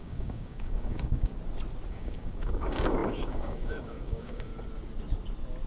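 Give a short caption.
Sailboat winch clicking as a line is hauled in by hand around its drum, with the rope rasping over the winch and deck hardware.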